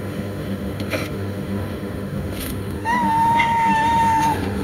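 Cat meowing: one long, drawn-out meow about two and a half seconds in, held at a nearly steady pitch for about a second and a half, then a shorter meow near the end.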